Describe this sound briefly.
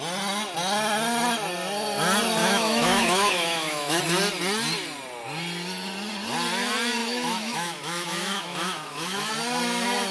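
Small two-stroke petrol engine of a 1/5-scale HPI Baja-based RC car running under throttle.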